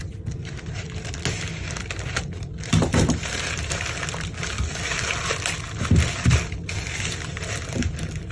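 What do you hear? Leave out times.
Plastic bag and packing tape crinkling and rustling as a taped package is handled and cut open with scissors, with a few sharp clicks and knocks along the way.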